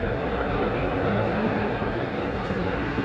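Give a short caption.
Boeing 747 jet engines at approach power as the airliner passes low overhead on final approach.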